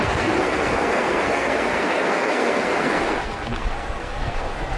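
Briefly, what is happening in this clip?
Creek water rushing over rocks in a steady, even rush.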